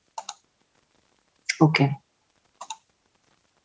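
A video-call line cut to dead silence between sounds, broken by a spoken "okay" about two seconds in. Two brief faint double clicks come before and after it.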